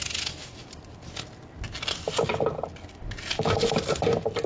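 Onion pieces being put into a plastic food processor bowl with a knife: irregular clicks, knocks and rustles against the bowl and blade, busiest near the end.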